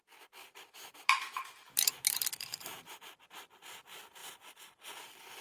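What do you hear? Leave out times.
Pencil scribbling on paper: a quick, irregular run of scratchy strokes.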